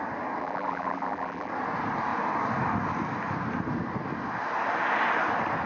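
Diesel passenger train running out of a tunnel: a steady noise that swells about four seconds in.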